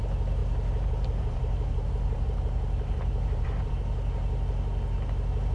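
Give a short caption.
A vehicle engine idling, a low, steady hum that holds the same pitch and level throughout.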